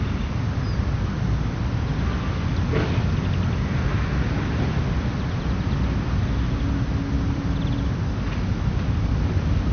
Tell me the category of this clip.
Soundscapes > Urban